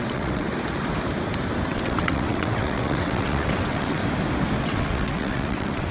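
Shallow ocean surf washing up the sand and swirling around a seated child, with wind buffeting the microphone. A few faint clicks come about two seconds in.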